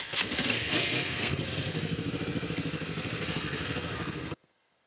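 Motorcycle engines running close by as the riders pull away, a steady, evenly pulsing engine note. It cuts off suddenly about four and a half seconds in.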